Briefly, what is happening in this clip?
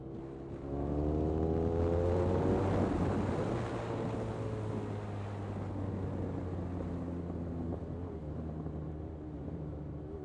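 Honda VFR1200F's V4 engine through a straight-through exhaust pipe, pulling through the gears: the pitch rises in each gear and drops back at each change. There are several bursts of acceleration.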